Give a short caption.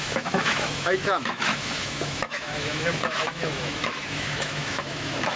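Food sizzling on a hot cooking surface as it is stirred and scraped, with frequent sharp, irregular clacks of a utensil against the metal. A steady low hum runs underneath.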